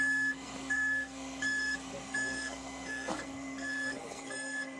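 Warning beeper on an aerial ladder fire truck with its outriggers deployed, sounding a high beep about every three-quarters of a second and getting fainter toward the end, over a steady low hum from the truck.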